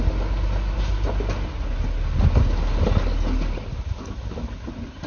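Komatsu D20P crawler bulldozer's diesel engine running with a steady low drone, with irregular metal clanks and knocks from its tracks and blade. The engine sound drops and gets quieter about three and a half seconds in.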